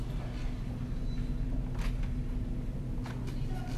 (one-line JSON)
{"title": "porto, capela das almas - mass celebration", "date": "2010-10-12 11:00:00", "description": "porto, capela das almas, mass celebration", "latitude": "41.15", "longitude": "-8.61", "altitude": "99", "timezone": "Europe/Lisbon"}